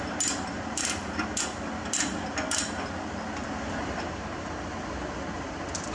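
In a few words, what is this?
chain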